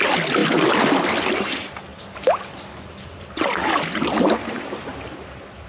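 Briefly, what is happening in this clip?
Wooden canoe paddle pulling through calm water: a swish and splash with each stroke.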